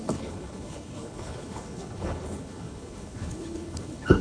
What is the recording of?
Soundscapes > Indoors
BBBC Orchestra Tune up Usher Hall
Scottish BBC Orchestra tuning up for Rufus Wainwright concert in the Usher Hall, Edinburgh. 20 September 2025. Recorded on an iPhone 11 from midway in the stalls. Only processing is fade in/out
ScottishBBCOrchstra, UsherHall, Orchestratuneup